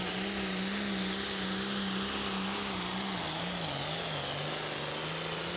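John Deere 4455 pulling tractor's six-cylinder turbo-diesel engine running flat out under load while dragging the pulling sled, a loud steady drone. Its pitch wavers slightly and dips briefly just past the middle before recovering.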